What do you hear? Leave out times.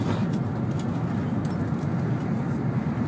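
N700-series Shinkansen train running at speed, heard from inside the passenger cabin: a steady low running noise with a few faint ticks.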